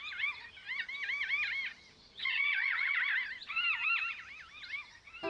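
Recorded kea play call played through a portable speaker: fast runs of rising-and-falling warbling notes, about five a second, in four bursts with short breaks between them. This is the kea's play call, the call used only in play, which sets other keas playing.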